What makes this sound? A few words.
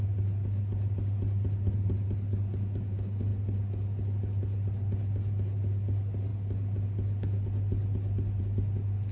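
coloured pencil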